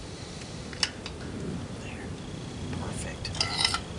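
Knife and fork clicking and clinking against plates as food is cut and served: a couple of sharp clicks about a second in, and a quick cluster of clinks near the end, under quiet murmured voices.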